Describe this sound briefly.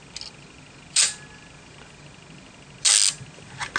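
Leaf shutter of a LOMO Lubitel 166 twin-lens reflex camera being worked by hand.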